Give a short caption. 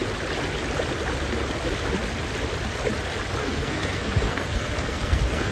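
Shallow river running over rocks through a small riffle, a steady babbling and splashing of water.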